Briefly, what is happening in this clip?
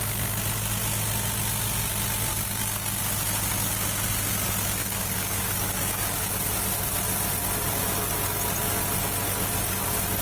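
Mahindra 475 DI tractor's four-cylinder diesel engine running steadily, pulling and driving a straw reaper.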